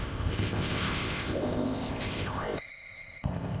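A wave breaking over a small inflatable boat: a loud rush of water and spray, strongest about a second in, over a low rumble of wind on the microphone, with a voice exclaiming through it. Near the end the sound cuts out briefly to a short steady tone.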